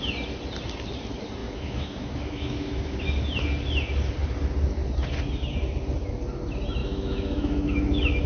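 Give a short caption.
A bird calling over and over in short quick chirps, in little groups.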